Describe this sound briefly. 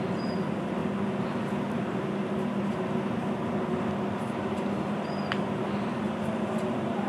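Steady machine-like hum over an even background noise.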